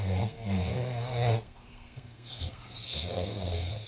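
A man snoring in his sleep. There is a loud snore for the first second and a half, briefly broken once, then a quieter snore near the end.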